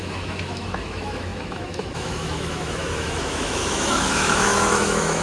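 City street traffic with a steady low engine hum. A motor scooter passes close by near the end, its noise swelling as it goes past.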